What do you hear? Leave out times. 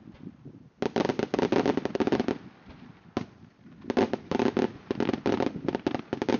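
Daytime aerial fireworks: shells bursting into rapid strings of sharp crackling reports.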